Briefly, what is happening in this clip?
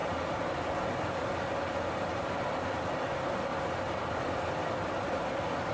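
Steady jet aircraft cabin noise in flight: engine and airflow drone with a constant hum, unchanging throughout.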